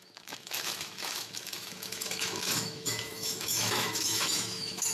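Raw peanuts dry-roasting in a hot, dry pan: scattered light ticks and crackles, coming more often in the second half, over a steady faint hum.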